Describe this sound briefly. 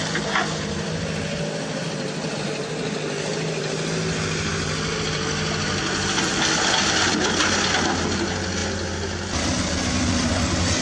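Steady excavator engine sound running throughout, with the remote-control excavator working its arm.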